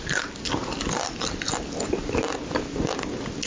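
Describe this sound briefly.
Close-miked eating of spicy marinated raw crab: crunching through soft crab shell and wet chewing, with many quick, irregular crackles.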